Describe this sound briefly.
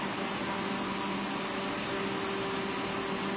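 Steady mechanical drone with a low, even hum: the background noise of an underground metro tunnel.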